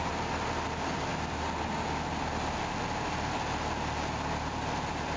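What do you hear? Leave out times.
Piper Cherokee Six's six-cylinder Lycoming engine and propeller droning steadily inside the cabin on final approach.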